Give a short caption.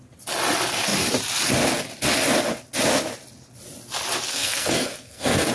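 Plastic packing material crinkling and rustling in irregular bursts with short pauses, as it is handled and pulled out of a cardboard box.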